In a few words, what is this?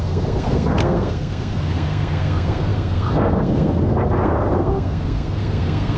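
boat wind noise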